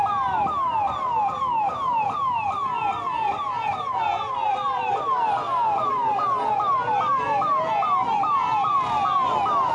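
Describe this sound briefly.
Emergency-vehicle sirens from ambulances just ahead: one on a fast yelp, quick rising sweeps over and over.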